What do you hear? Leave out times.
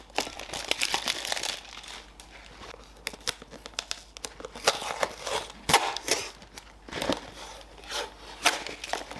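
Crinkling and rustling of Ferrero Rocher packaging: the clear plastic box being opened and the foil-wrapped chocolates handled, in irregular bursts with a few sharp clicks.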